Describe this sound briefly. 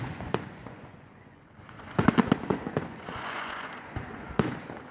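Fireworks display: aerial shells bursting one after another, dozens of sharp bangs, often in quick clusters, each trailing off in an echo.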